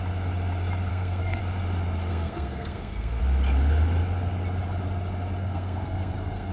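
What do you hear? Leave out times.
Crawler bulldozer's diesel engine running steadily under load as it pushes soil.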